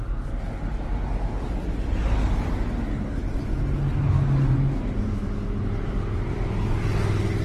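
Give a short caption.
Road traffic: a few cars passing one after another, each swelling and fading.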